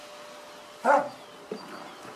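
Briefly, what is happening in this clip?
Dogs barking while playing: short, sharp single barks, about six of them at uneven intervals.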